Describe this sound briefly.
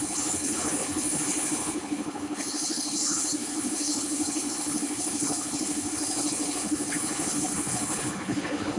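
Steady air hiss of a gravity-feed paint spray gun spraying, over a steady mechanical hum.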